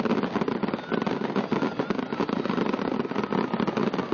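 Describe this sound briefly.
Fireworks display.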